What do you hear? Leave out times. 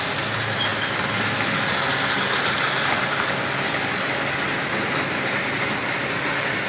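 OO scale model trains running on the layout's track: a steady whirr of small electric motors and wheels on the rails.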